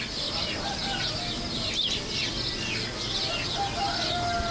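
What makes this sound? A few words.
chicken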